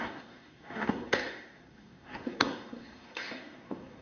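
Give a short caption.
Hand chisel paring soft wood pulp carving on a picture frame's ornaments.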